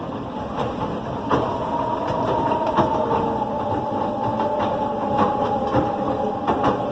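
Samsung WW4000 front-loading washing machine tumbling wet laundry in its drum: a quiet motor whine that comes in about one and a half seconds in and eases off near the end as the drum stops, with soft knocks of clothes dropping inside the drum. The machine runs with very little noise.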